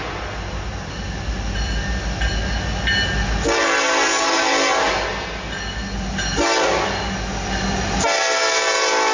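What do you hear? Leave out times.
A diesel locomotive's horn sounding a long blast, a short one and another long one over the steady rumble of the locomotive and its wheels as it approaches and passes. The sound cuts off suddenly, and fainter steady horn-like tones follow.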